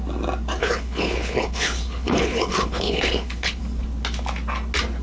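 A dog licking a man's face and beard: quick, irregular wet smacks and lapping, with one sharper click about two seconds in. A steady low hum runs underneath.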